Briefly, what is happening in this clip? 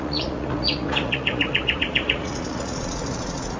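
Town street ambience.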